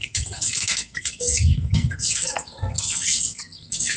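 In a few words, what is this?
water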